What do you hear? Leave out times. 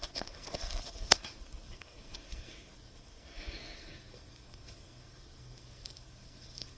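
Scattered clicks and knocks from handling a wooden beehive.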